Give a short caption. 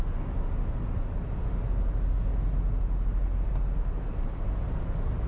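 Steady low drone heard inside the cab of a MAN TGX lorry at motorway speed: engine running under way, with road and tyre noise on a wet carriageway.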